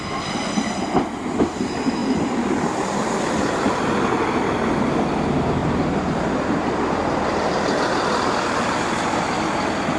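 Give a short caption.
Class 165 diesel multiple unit arriving.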